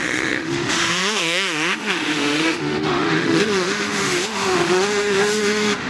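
Motocross bikes racing, their engines revving up and down in quick rises and falls of pitch.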